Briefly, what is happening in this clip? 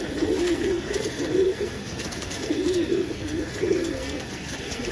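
A flock of domestic pigeons cooing continuously, many overlapping coos with no break.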